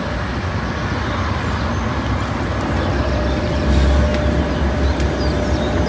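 Sheffield Supertram tram running, a steady low rumble that swells about four seconds in.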